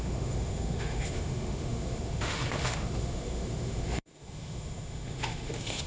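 Popper lure being reeled straight across the water surface, giving short splashing gurgles as it pushes water, the strongest about two and a half seconds in and a few more near the end, over a steady low outdoor rumble. The sound drops out for a moment a little past four seconds.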